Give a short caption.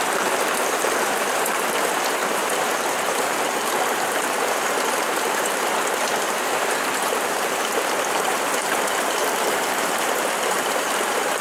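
Steady rush of water splashing and bubbling in a tarpaulin-lined fish pond, with small splashes ticking throughout.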